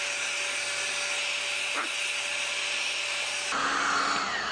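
Electric heat gun running steadily, blowing onto the bottom of a stainless steel pan to warm it: a steady hiss of air with a steady motor hum. About four seconds in the sound changes abruptly to a duller, lower hiss.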